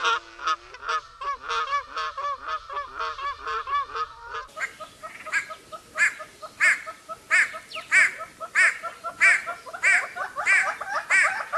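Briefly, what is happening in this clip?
Birds calling in three runs.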